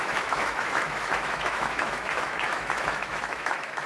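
Applause from the council members and public, a dense patter of many hands clapping that starts to thin out near the end.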